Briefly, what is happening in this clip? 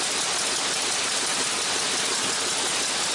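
Spirit of St. Louis replica's radial engine and propeller running steadily, without any change in speed.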